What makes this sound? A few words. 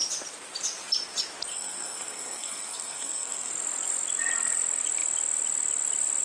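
insect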